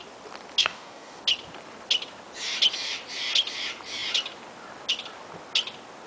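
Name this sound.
squirrel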